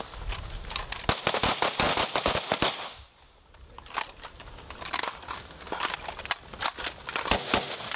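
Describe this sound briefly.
Rapid semi-automatic rifle fire from carbines on a firing line, in quick strings of shots broken by short pauses.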